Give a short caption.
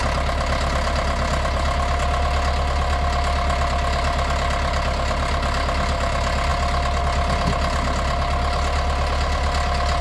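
Caterpillar 951C track loader's diesel engine running steadily, with a steady whine over the engine note.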